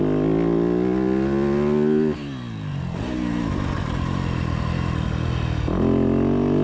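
Yamaha YZ250F's 250 cc four-stroke single-cylinder engine pulling under throttle with a rising pitch for about two and a half seconds. The throttle is then closed and it falls to a lower, quieter note, and it pulls again with rising pitch from about five and a half seconds in.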